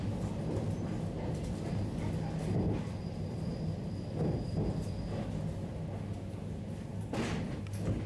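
Running noise heard from inside an ED9MK electric multiple unit car as it rolls through station tracks: a steady low hum over a rumble. A thin high whine comes in for a few seconds in the middle, and the wheels give two louder clacks near the end.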